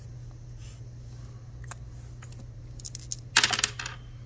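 A pair of small dice thrown onto a tabletop: a quick rattling clatter of clicks about three and a half seconds in, after a few faint ticks earlier on.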